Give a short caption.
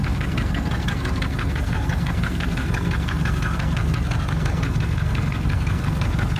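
Bulleid Light Pacific steam locomotive pulling away with a strong hiss of steam and exhaust beats that quicken as it gets under way.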